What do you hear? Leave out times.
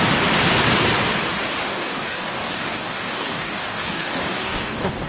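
Waterfall.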